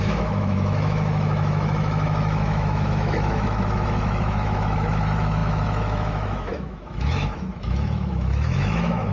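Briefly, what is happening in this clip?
Datsun forklift's Nissan diesel engine running under load as the forklift drives forwards and reverses, the revs rising and falling over and over, with brief easings off between runs.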